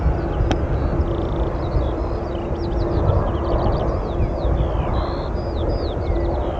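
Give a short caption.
Small birds singing, many quick chirps throughout, over a steady low rumble with a faint hum.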